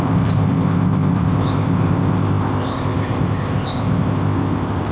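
A steady low mechanical hum, with a bird giving a short rising chirp about four times over it.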